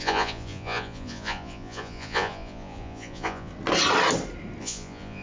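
Spoon stirring a thick milk-and-starch cream in a non-stick pot, scraping along the pot with scattered light knocks and one longer, louder scrape about four seconds in.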